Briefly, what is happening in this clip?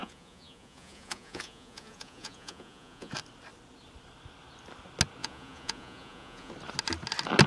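GE P726 AM transistor radio's speaker putting out only hiss that swells and fades as the volume control is turned, with clicks from the controls and from handling the set. No station comes through while it is tuned, the symptom of a dead receiver front end.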